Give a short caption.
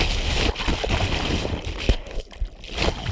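Ocean surf washing over a handheld action camera, heard partly underwater: loud rushing and sloshing water against the camera.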